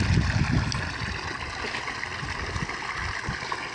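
Outdoor ambience beside a rice-field irrigation ditch: a steady hiss like trickling water, with low rumbling thumps in the first second.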